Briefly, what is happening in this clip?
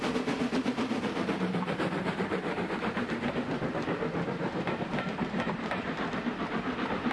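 Steam tank locomotive No. 29, an 0-6-2T, hauling a train towards and past, its exhaust beats growing steadily louder as it nears.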